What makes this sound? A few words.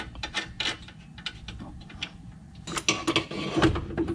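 ratchet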